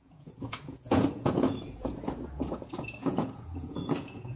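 Irregular knocks and rattles of a plastic mini-golf putting green as a kitten paws at it, the loudest about a second in.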